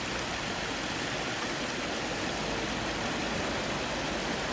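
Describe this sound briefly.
Shallow stream flowing over pebbles: a steady rush of running water.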